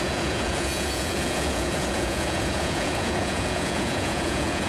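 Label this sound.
freight train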